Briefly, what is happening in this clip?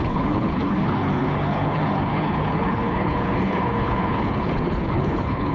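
Winged sprintcar's methanol V8 engine at full race pace, heard on board, its pitch rising and falling again and again as the throttle goes on and off through the turns of a dirt oval.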